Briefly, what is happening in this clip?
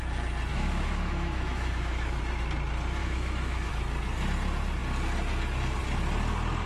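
Case 580 Super L backhoe's diesel engine running steadily with a low rumble, heard from the operator's seat.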